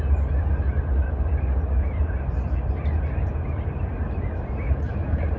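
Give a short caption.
A large flock of geese honking continuously, many calls overlapping into a dense chatter, over a steady low rumble.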